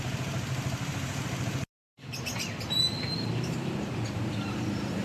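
Vehicle engine idling in stopped traffic. After a sudden cut, birds chirp and whistle a few times over a low engine hum.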